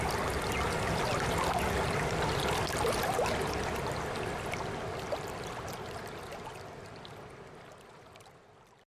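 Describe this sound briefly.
Water gurgling and lapping.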